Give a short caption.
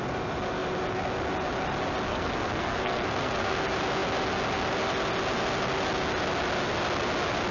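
Electric brushless motor and propeller of an FPV flying wing at full power, heard from the onboard camera, with heavy wind noise over the airframe.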